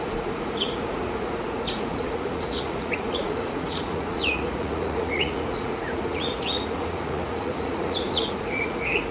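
American dipper singing: a faint, long run of short, high whistled notes, a few each second and some sliding down in pitch, over the steady hush of a flowing stream.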